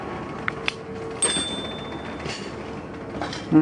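Steady workshop background noise with a faint hum, a few light clicks, and one sharp click about one and a half seconds in that rings briefly like struck metal.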